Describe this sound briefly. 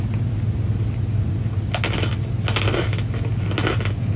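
Chunks of packed cornstarch crunching and crackling in short, scattered bursts.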